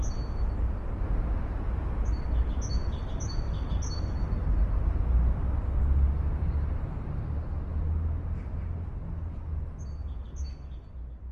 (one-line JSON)
{"title": "Vestaweg, Binckhorst, Den Haag The Netherlands - Vestaweg", "date": "2012-02-28 12:11:00", "description": "Housing area between busy Binckhorstlaan and cemetery. Voice, birds. Soundfield Mic (Blumlein decode from Bformat) Binckhorst Mapping Project", "latitude": "52.07", "longitude": "4.34", "altitude": "2", "timezone": "Europe/Amsterdam"}